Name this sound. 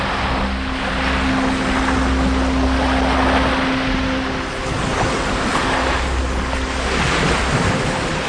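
ocean waves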